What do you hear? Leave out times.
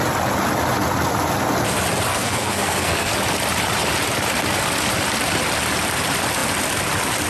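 Clear water from a high-volume spring pouring over a small ledge into a creek: a steady splashing rush of falling water.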